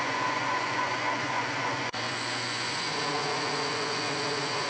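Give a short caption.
South Bend 9-inch toolroom lathe running under power while the tool takes a cut on a large spinning metal workpiece, a steady machine whine with several held tones.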